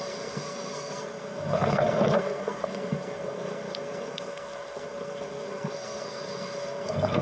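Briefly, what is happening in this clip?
Underwater recording of a scuba diver breathing through a regulator.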